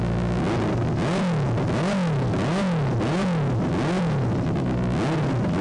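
Benelli 600i inline-four motorcycle engine with a loud aftermarket exhaust, idling, then revved in about seven quick throttle blips, each rising and falling, before it drops back to idle. The exhaust is insanely loud.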